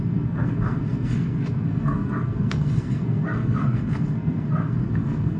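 Air fryer running steadily while it preheats: an even fan noise. Short high squeaks come and go about once a second over it.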